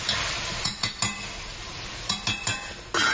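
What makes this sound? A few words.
saucepan stirring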